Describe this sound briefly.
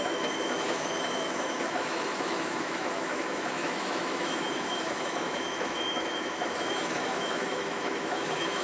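A metalworking machine tool running and cutting metal.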